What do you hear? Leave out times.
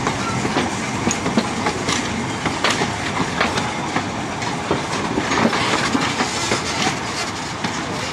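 TU2 narrow-gauge diesel locomotive's engine running under load as it draws its train away.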